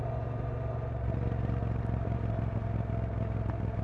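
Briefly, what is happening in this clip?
2016 Triumph T120's 1200 cc parallel-twin engine running steadily at cruising speed.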